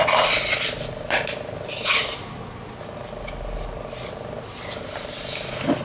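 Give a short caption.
Puukko knife being slid into its leather sheath and handled: faint scraping and leather rubbing in several short bouts.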